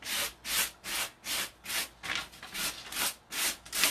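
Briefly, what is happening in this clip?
Hand sanding block rubbing down and away over the paper-covered edge of a tabletop, sanding off the overhanging decoupage paper to trim it flush.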